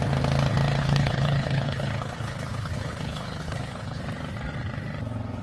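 A motor vehicle's engine running steadily. It starts abruptly, eases slightly in level, and its tone shifts about five seconds in.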